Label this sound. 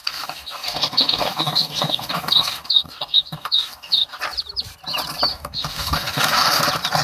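chicks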